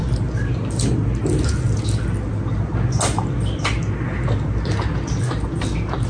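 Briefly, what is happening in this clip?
Close-miked messy eating of rice and curry: wet squelching, sticky lip smacks and chewing, with many scattered short clicks over a steady low hum.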